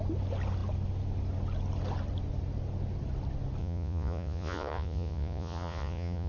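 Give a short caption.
Small waves lapping quietly on a pebbly lake shore.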